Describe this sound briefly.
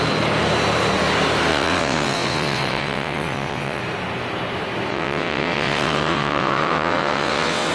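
Boeing 777 jet engines running as the airliner rolls along the runway, a steady roar with a low hum that swells and fades slowly.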